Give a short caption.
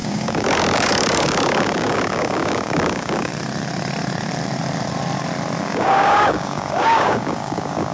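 Small mini bike engine running steadily.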